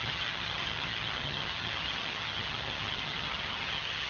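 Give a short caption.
Steady splashing of a garden koi pond's small waterfall into the pond.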